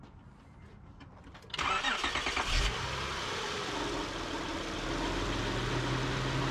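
Acura TL's J-series V6, just fitted with lightweight serpentine belt pulleys, cranks and fires about one and a half seconds in, then settles into a steady idle.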